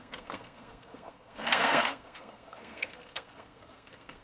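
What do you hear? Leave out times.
Two quick clicks.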